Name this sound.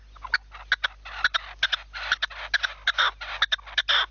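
partridge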